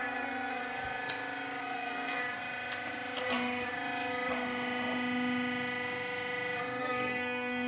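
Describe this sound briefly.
A steady droning hum of several held tones.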